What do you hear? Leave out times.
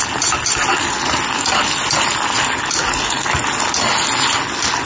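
Sliced pork and onions sizzling steadily in a small granite-coated pot, stirred with black tongs that click sharply and often against the pot.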